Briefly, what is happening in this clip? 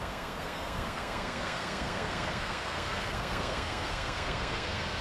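Steady rush of falling water: a waterfall and the shallow stream running over rocks below it.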